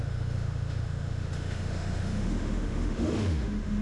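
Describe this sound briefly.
Suzuki Hayabusa's inline-four engine running at low revs while the bike is ridden slowly up a ramp into an enclosed trailer.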